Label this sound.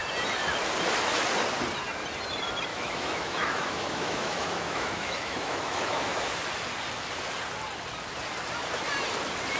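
ocean waves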